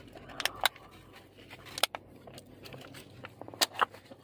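Scattered clicks and short rustles from a foil pie tray and paper wrapping being handled and a fork going into the pie, with the sharpest clicks about two seconds in and near the end.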